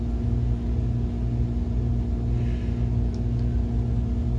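BenQ MH741 DLP projector running with its lamp lit: a steady hum of its cooling fans with a constant low-pitched tone.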